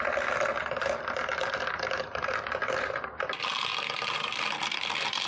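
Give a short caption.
Many marbles rolling and clattering down a plastic marble run: a continuous rolling rattle full of small clicks as they knock against each other and the plastic chutes, tubes and spiral bowls.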